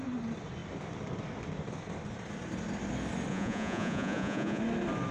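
Car's engine and road noise while driving through town, the engine note rising from about halfway through and easing off near the end.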